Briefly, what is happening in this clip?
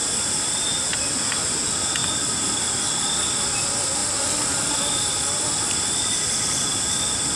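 Insects calling steadily in a constant high, shrill chorus.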